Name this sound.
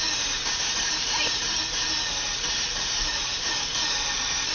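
car engine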